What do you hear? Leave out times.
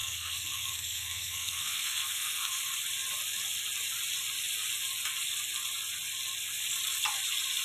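Bacon strips frying in hot oil in a pan: a steady sizzling hiss with fine crackling.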